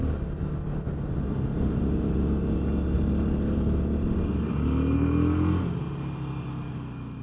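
Motorcycle engine running steadily, then climbing in pitch as it accelerates about four and a half seconds in, before fading out near the end.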